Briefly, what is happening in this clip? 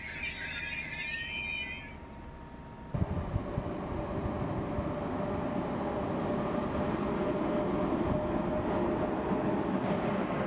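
A blue Pågatåg electric multiple unit moving through the station.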